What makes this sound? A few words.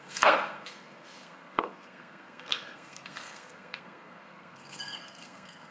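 knife chopping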